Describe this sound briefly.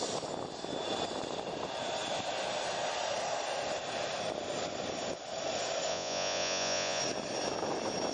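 Jet engines of a Boeing 757-200 freighter running, a steady engine noise with high whining tones over it that holds throughout without stopping.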